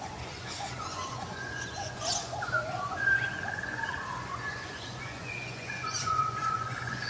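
Birds calling faintly in the background: short chirps and rising notes, with a few trilled notes each held for about a second, over a steady low hum.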